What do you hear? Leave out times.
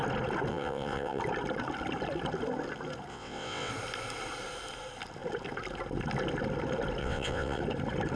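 Scuba diver breathing through a regulator underwater, three slow breaths: each a brief hiss of inhaling.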